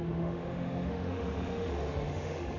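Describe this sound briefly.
Street traffic noise with a motor vehicle's engine running steadily, and people talking in the background.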